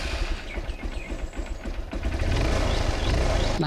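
Motorcycle engine running at idle, with a steady low rumble that grows louder about halfway through.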